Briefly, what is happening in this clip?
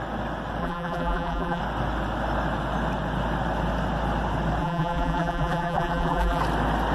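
Inland cargo barge's diesel engine running steadily as the vessel passes, a low hum that grows a little louder, mixed with wind rumble on the microphone.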